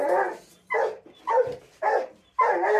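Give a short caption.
Rottweiler barking hard.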